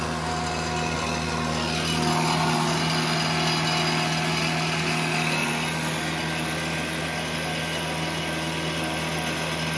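Engine of a ride-on 24-inch rock saw trencher running steadily at working speed while the saw cuts a trench. About two seconds in, the sound grows louder and rougher, then eases again after about six seconds.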